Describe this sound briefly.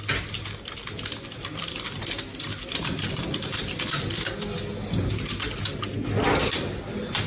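Rapid runs of small metallic clicks from a hand tool turning a fitting in a glow plug hole of a Mercedes-Benz OM642 3.0 turbodiesel engine, part of a cold compression test.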